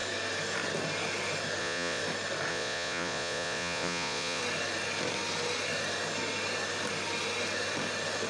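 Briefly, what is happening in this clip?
Electric hand mixer running steadily, its beaters whirring through cake batter as eggs are beaten into creamed butter and sugar.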